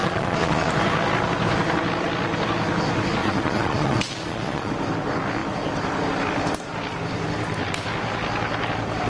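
Steady low drone of an aircraft engine, with a few sharp clicks and slight dips in loudness about three and a half and six and a half seconds in.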